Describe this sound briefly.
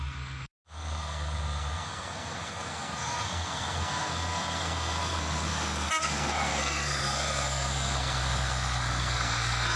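Heavy diesel trucks grinding slowly up a steep grade under load, their engines running with a steady low note.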